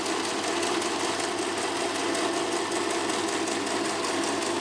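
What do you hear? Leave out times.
Motor-driven chaff cutter (fodder chopping machine) running steadily, its 2 HP motor and four-blade cutter head spinning.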